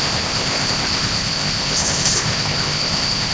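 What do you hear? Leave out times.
Steady high-pitched drone of forest insects.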